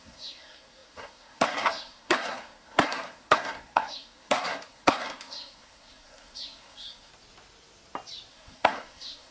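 Cleaver chopping raw chicken feet on a wooden chopping board: a quick run of about seven sharp strokes, about two a second, then a few slower ones.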